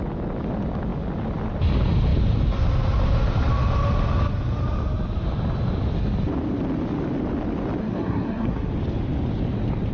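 Wind rushing over the camera on a moving Zero DS electric motorcycle, louder for a few seconds from about one and a half seconds in. A faint whine from the electric drive rises in pitch under the wind over the same stretch.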